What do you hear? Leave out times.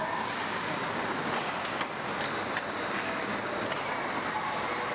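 Steady din of an indoor ice hockey game: voices calling out over a constant noisy rink background.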